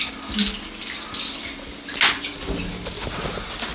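Water from a handheld shower sprayer running and dripping onto a tiled shower floor, with a sharp knock a little after two seconds in.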